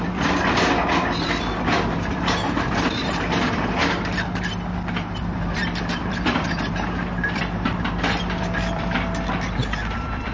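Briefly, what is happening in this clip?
Hitachi EX120 excavator's diesel engine running under load as its steel tracks clank and grind down a low-loader trailer's steel ramp onto the ground.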